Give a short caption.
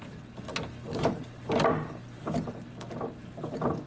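Hand working a white PVC union fitting on an aquaponics pipe: a string of irregular plastic clicks and scrapes.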